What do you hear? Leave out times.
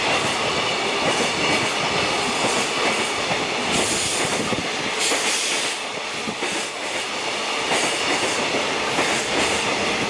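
Container wagons of a JR Freight train rolling past, with a continuous rumble and the wheels clattering over the rail joints.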